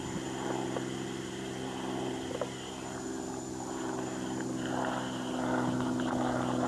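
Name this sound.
propeller plane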